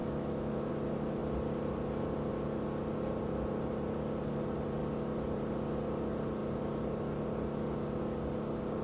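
Wake boat's inboard 6.2 L Raptor 440 V8 engine running steadily under load at wake-surf speed, a constant even drone over a steady hiss of water and wind.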